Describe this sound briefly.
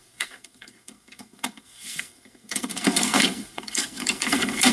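Scattered small clicks and rustling from things being handled.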